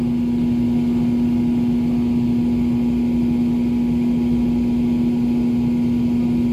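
Steady mechanical hum with one strong, low droning tone over a faint rumble.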